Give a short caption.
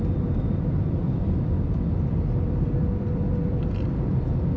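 Steady cabin noise of a jet airliner in flight: a low rumble of engines and airflow with a steady mid-pitched hum over it.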